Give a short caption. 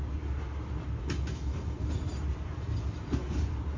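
81-717.5/81-714.5 metro train running along surface track, heard from the driver's cab: a steady low rumble and hum, with the wheels clicking over rail joints here and there, most often in the later part.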